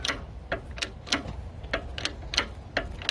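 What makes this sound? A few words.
hydraulic press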